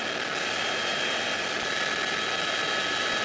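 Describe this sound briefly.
Eurocopter EC130 Eco-Star helicopter in flight, heard from inside the cabin: a steady turbine whine with several high, even tones over a constant rotor and engine roar.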